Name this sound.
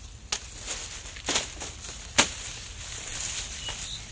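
chopping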